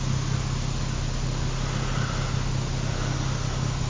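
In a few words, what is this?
birds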